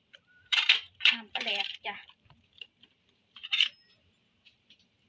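A knife slicing tomatoes over a clay mortar makes a few light clicks. About three and a half seconds in comes a single bright metallic clink with a brief ring.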